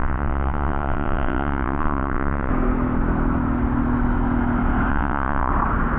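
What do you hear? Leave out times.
Steady road and engine noise of a moving car heard from inside it: a continuous low rumble of tyres on the road.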